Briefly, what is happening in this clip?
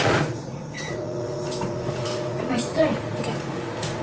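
Microwave oven being shut and started.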